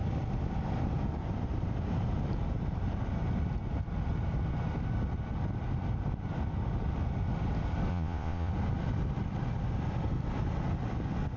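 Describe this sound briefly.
Motorcycle engine running steadily while riding, mixed with a constant rush of wind and road noise.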